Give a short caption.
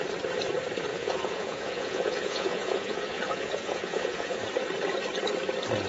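Creek water running steadily, a continuous rushing hiss.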